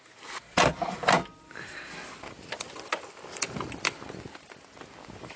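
Miata soft-top latches at the windshield header snapped open, two sharp clacks about a second in, followed by the vinyl top and its folding frame rustling and creaking as the top is lowered, with a few lighter clicks.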